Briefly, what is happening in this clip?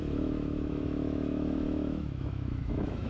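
Dirt bike engine running under changing throttle, its pitch rising and falling as the rider works the throttle, with a few sharp knocks along the way.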